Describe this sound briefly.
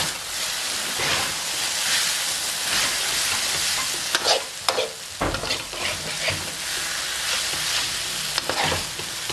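Fried noodles sizzling in a hot wok while being stirred and tossed, with repeated scrapes and clinks of the utensil against the wok over a steady sizzle.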